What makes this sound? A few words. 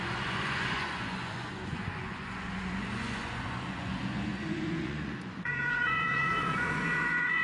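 fire engine siren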